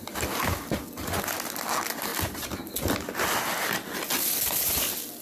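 Plastic snack packaging crinkling and rustling as it is handled, in irregular crackles with a louder burst near the end.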